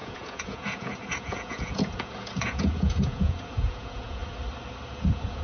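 Steel saw chain clinking and rattling as it is handled by hand, a run of light metallic clicks, with a few dull knocks from handling near the end.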